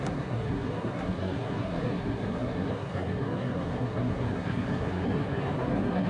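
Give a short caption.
Steady low engine hum.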